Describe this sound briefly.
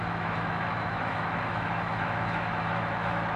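Engine machinery running steadily at a constant speed: a low even hum under a broad mechanical noise.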